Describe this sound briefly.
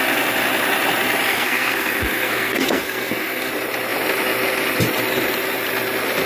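Motor-driven toy plastic gear set running: a steady mechanical whir with the chatter of plastic gear teeth meshing.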